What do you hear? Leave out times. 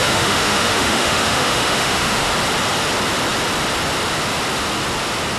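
Steady rushing roar of the RC L-1011 Tristar model's engines and the air streaming past it, heard from the onboard camera through takeoff and climb. The sound fades gradually.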